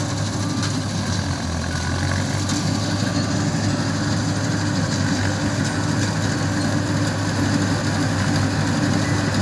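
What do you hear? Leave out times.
Balkar rice harvester powered by a Mahindra Arjun 605 tractor's diesel engine, running steadily under load while it cuts and threshes rice. It grows a little louder as the machine comes closer.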